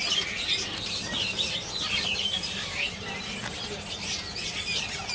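Many caged songbirds chirping and calling at once: a dense, continuous mix of short high chirps and trills, with no single bird standing out.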